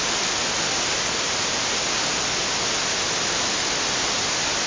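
Whitewater rapids of the Pemigewasset River at Livermore Falls, running high in flood after Tropical Storm Irene: a loud, steady rush of water with no let-up.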